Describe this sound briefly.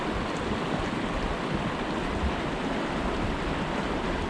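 Shallow mountain creek running over rocks in riffles, a steady rush of water.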